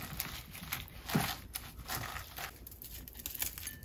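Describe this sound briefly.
Wooden chopsticks tossing lettuce and kimchi in a glass bowl: quiet, crisp rustling of leaves with irregular light clicks and taps.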